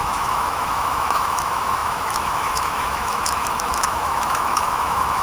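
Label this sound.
cricket ball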